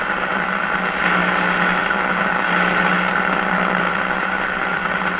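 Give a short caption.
1940 Stewart Warner 13-5U2 tube radio's speaker giving out steady static and hiss as the tuning dial is swept across the AM broadcast band.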